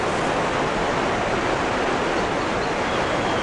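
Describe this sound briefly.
Large waterfall pouring down a rock face: a steady, unbroken rush of falling water.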